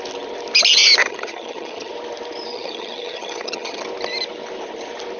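A bird gives one short, shrill, harsh screech about half a second in, followed by two faint high calls later.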